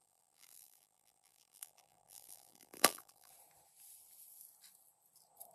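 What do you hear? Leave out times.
Small plastic slime containers handled by hand: a few light clicks and knocks.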